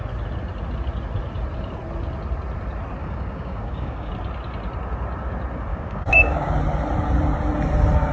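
Low wind rumble on the microphone, then, after a sudden break about six seconds in, the steady drone of a Diamond DA62's twin propellers and diesel engines on approach, growing louder.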